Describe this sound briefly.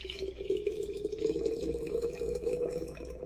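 Liquid poured in a steady stream into a small vessel, with a tone that rises slowly as it goes on.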